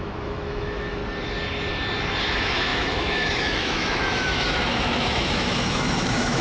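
Twin-engine jet airliner on final approach with gear down, its engines running at approach power. A steady jet roar with a high whine that slowly slides down in pitch grows louder as the plane comes in low overhead, and is loudest near the end.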